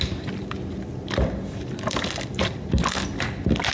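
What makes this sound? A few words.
slime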